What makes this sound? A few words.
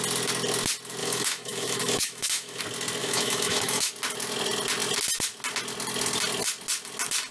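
electric spark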